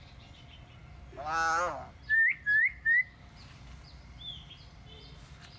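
Caged hill mynas calling: one brief voice-like call, then three loud, quick rising whistles, then a few faint chirps.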